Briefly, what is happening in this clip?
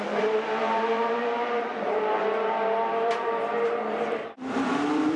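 Historic Formula 1 racing cars' engines running hard through a tight hairpin, one car after another. The revs climb and drop repeatedly, with a short break in the sound just before the last car.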